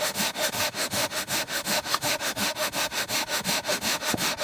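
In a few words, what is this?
hand saw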